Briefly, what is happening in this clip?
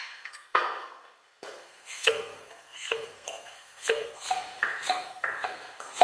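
Hand sanding of a small steel axe head clamped in a bench vise.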